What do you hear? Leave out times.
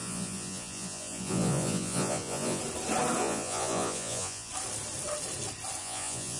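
Water jetting from a pump-fed garden hose onto a car body.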